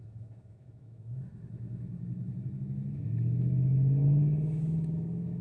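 A motor vehicle's engine driving past close by: it grows louder from about a second in, is loudest around the middle, then begins to fade near the end.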